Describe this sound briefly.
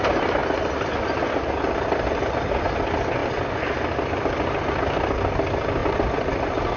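The exposed engine of a stripped-down Foden OG lorry chassis running.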